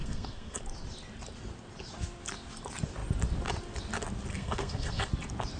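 A person chewing a mouthful of rice close to a clip-on microphone: irregular wet mouth clicks and smacks, many small sharp ticks.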